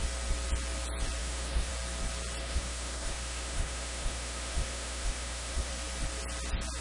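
Steady electrical hum and hiss in the recording, with faint low ticks a few times a second; no voices.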